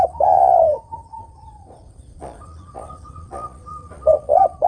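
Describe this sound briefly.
Spotted dove cooing.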